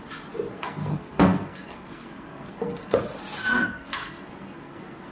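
Plastic food containers handled on a kitchen counter: a string of knocks and clicks, the loudest about one and a half seconds in, with a brief high clink near the end.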